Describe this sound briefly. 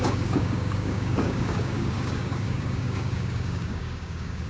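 Heavy diesel engine of earthmoving machinery running steadily.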